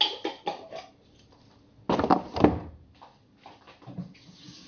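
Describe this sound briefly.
Kitchen items being handled on a counter: scattered knocks and clinks.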